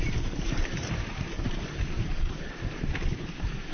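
Mountain bike rolling along a rough, dry dirt singletrack: irregular knocks and rattles from the bike and tyres over the ground, over a steady rumble of wind on the microphone.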